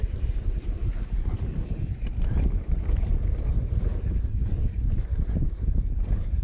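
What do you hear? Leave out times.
Mountain bike descending a dirt trail at speed: low rumble of tyres and wind buffeting the camera microphone, with frequent short rattles and knocks from the bike over bumps.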